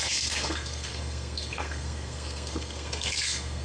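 Water splashing and dripping in a bath or sink as a cat bathes in it: a splash in the first moments, a few scattered drips, then another small splash near the end.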